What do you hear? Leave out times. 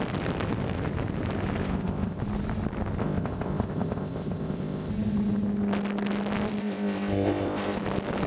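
Hexacopter's electric motors and propellers humming steadily, heard from the camera on the drone itself, with a high faint whine above and rough wind buffeting on the microphone.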